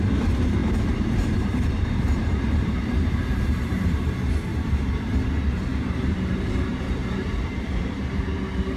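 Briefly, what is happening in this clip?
Container wagons of a long intermodal freight train rolling past: a steady, heavy rumble of steel wheels on rail.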